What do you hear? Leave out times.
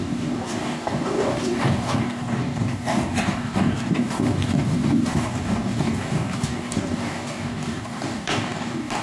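Hoofbeats of a Welsh Cob moving loose at a trot and canter on an indoor arena's sand footing, in an uneven run of strikes. A steady low hum lies underneath.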